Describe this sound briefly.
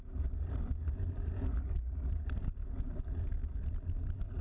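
Steady low rumble of wind buffeting the microphone of a camera on a moving bicycle, with a rough noise spread above it.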